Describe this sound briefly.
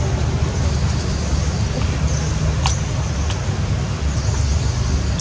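Outdoor background noise.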